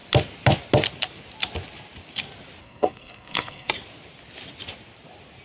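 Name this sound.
machete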